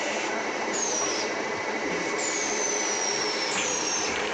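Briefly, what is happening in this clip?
Terrazzo floor tile making machine (MM600) running with a loud, steady mechanical din from its electric motor and mixer. High whistling tones slide downward in pitch again and again over the top.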